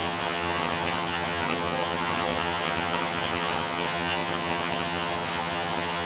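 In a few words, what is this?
rain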